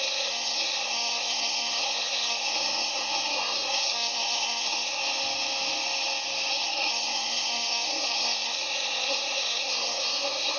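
Electric heat gun running steadily: a constant rush of blown air with a steady motor hum, played over adhesive shelf paper to soften its glue.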